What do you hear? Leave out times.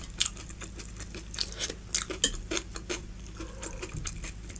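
Close-miked eating of chow mein noodles: chewing, with sharp clicks and scrapes of a metal fork on the plate and a few short, louder noisy bursts.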